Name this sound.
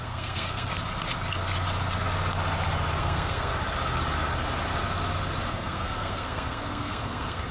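vehicle engine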